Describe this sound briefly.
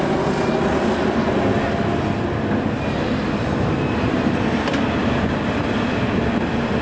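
Heavy earthmoving machinery working, a Liebherr 974B hydraulic excavator loading articulated dump trucks: diesel engines running steadily under load, with steady whining tones on top.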